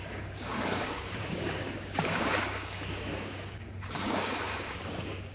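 Small waves breaking and washing up onto a sand and pebble beach, a new wash swelling in every couple of seconds.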